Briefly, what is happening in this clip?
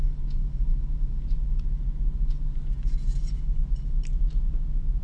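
Steady low mechanical hum, with a few faint clicks from the knife being handled.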